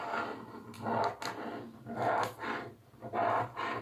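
Pen scratching across a sheet of paper in about five separate strokes, tracing around a hand.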